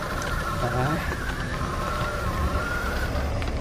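Electric skateboard's motor whining at a steady pitch as it rolls over rough dirt, with the low rumble of its tyres. The whine fades out a little over three seconds in.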